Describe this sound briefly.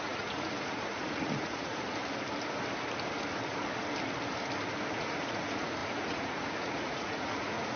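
Rain falling onto standing water, a steady hiss of many drops splashing on the surface.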